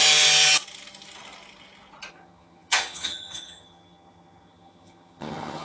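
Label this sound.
angle grinder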